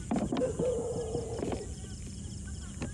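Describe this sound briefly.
Sharp cracks and knocks of a clear plastic bottle being gripped and cut off a dog's head.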